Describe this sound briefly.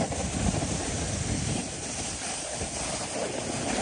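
A sled sliding fast down a packed-snow track.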